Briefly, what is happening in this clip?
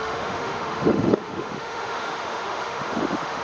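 Road traffic on a highway bridge.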